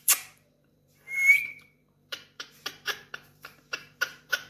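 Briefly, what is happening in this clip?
Indian ringneck parakeet calling.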